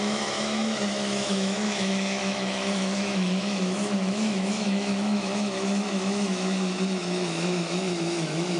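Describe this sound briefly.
Diesel pickup truck pulling a sled at full throttle.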